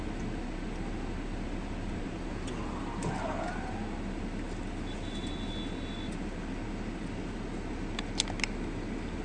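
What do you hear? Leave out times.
A car driving.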